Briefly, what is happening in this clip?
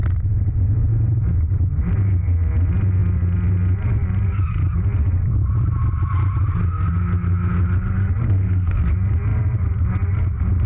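Turbocharged Mazda MX-5 B6 four-cylinder engine in an FC3S RX-7 being driven hard while drifting, heard from inside the cabin: very loud, with the revs rising and falling again and again.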